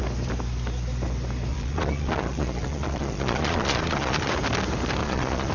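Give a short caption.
Bus engine and road noise heard from inside the moving bus: a steady low drone under wind rushing on the microphone, with frequent small rattles and knocks.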